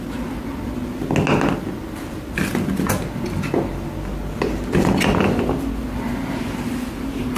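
A cat playing with a wine cork: a few light, irregular taps and scuffs of the cork and paws against a tiled floor and a rush-seated stool, the sharpest about one and a half seconds in.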